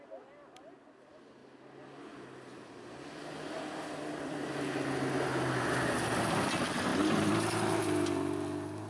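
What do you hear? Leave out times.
Classic rally cars, Volvo saloons among them, passing one at a time at speed on a gravel stage: engines revving hard with pitch rising through the gears, over the hiss of tyres on gravel. There are three passes, split by two sudden cuts.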